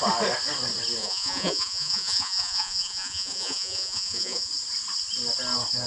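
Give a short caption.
Steady chorus of insects, a high, rapidly pulsing trill that never stops.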